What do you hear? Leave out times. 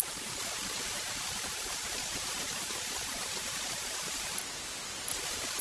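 Steady pure sine-wave test tone at 11,863 Hz, a single high-pitched whistle that holds unchanged in pitch and loudness, played as a speaker test and speaker-cleaning tone.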